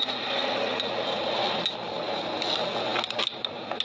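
Water poured from a plastic bottle splashing over a bare aluminium motorcycle crankcase half, rinsing off the soap-and-thinner cleaner and loosened grime. The splashing is steady, with a few light clicks and knocks, several of them about three seconds in.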